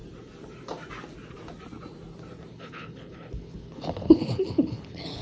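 Husky panting close by, with a few short, pitch-bending whines about four seconds in and a single knock near the end.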